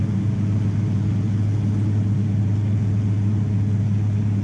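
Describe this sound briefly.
Tractor engine running steadily as it pulls a manure spreader.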